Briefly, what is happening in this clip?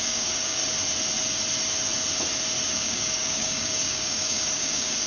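Pressure cooker under pressure, steam hissing steadily from its lid valve, with a faint steady tone beneath the hiss.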